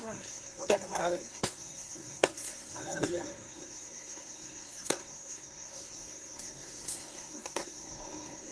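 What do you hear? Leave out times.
Steady high-pitched drone of insects, with scattered sharp clicks and knocks and a few short bursts of faint voices.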